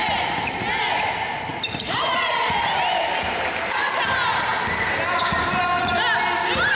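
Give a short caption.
Live basketball game sounds echoing in a large hall: the ball bouncing on the court amid players' voices calling out.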